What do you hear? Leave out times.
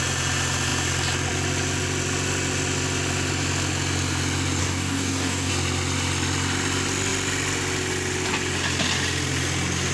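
Hyundai R30Z-9AK mini-excavator's diesel engine running steadily under hydraulic load while it digs, with a few short knocks, mostly in the latter half.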